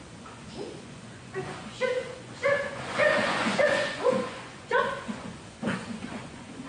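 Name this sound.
dog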